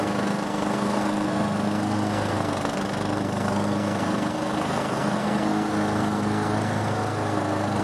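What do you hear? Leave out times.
Riding lawn mower's Briggs & Stratton engine running steadily while mowing grass.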